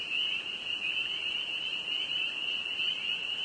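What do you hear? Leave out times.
A dense chorus of spring peepers, many frogs giving high, shrill peeps that merge into one continuous ringing.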